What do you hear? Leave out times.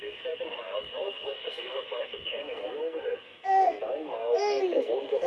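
A NOAA Weather Radio broadcast voice coming through the small speaker of a Midland weather alert radio, thin and narrow-sounding, with a couple of brief dropouts early on.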